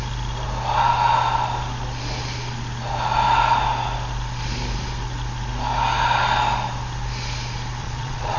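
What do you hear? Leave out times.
A woman's breathing during a Pilates abdominal exercise.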